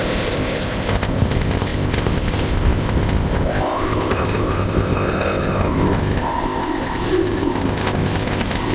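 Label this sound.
RC boat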